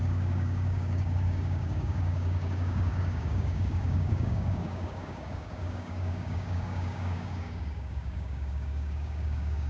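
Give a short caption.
1965 Oldsmobile 442's 400 cubic-inch V8 idling steadily.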